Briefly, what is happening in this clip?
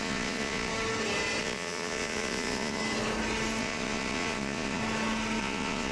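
Hydraulic baler's power unit, the electric motor and hydraulic pump, running with a steady hum.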